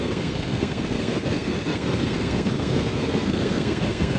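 Kawasaki Ninja 400 parallel-twin motorcycle riding at a steady speed, its engine and road noise mixed with wind rushing over the microphone.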